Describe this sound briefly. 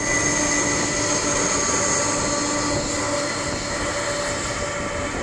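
Boeing 767-300ER's jet engines at taxi power: a steady whine of several held tones over a low rumble, slowly fading as the aircraft moves away.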